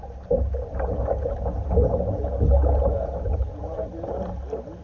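Paddle strokes splashing and water gurgling around a plastic kayak, under a heavy, continuous low rumble on the bow-mounted camera's microphone.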